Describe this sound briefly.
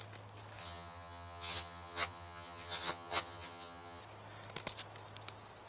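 Stainless-steel Morakniv Bushcraft knife blade carving fine shavings off a thin wooden stick with its tip: irregular short scraping snicks.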